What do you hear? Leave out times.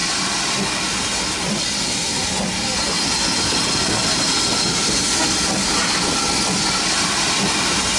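BR Standard Class 4 2-6-0 steam locomotive hissing steam at a standstill.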